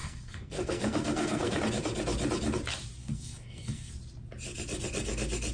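Colored pencil scratching on paper in quick, rapid strokes as an outline is drawn. It starts about half a second in and comes in two spells, with a short pause in the middle.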